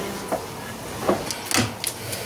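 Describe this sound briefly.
Tacks and decorative nails being pried out of a wooden armchair frame with metal hand tools while the old upholstery is stripped.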